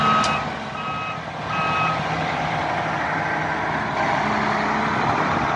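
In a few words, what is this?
backup alarm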